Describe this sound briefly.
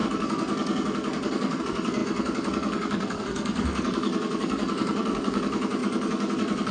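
Ricoma MT-2002-8S multi-needle embroidery machine: a few light clicks.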